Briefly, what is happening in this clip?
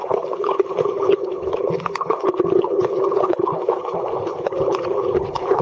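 Underwater noise picked up by a submerged camera: a steady, muffled rushing of water, with little in the high range.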